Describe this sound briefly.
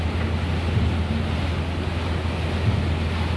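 Wind buffeting the microphone and water rushing past a moving ship, over a steady low hum from the ship's engine.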